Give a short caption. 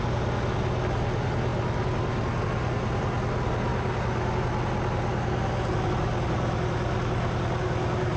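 Heavy diesel fire engines running steadily: a constant low engine drone under a loud rushing noise.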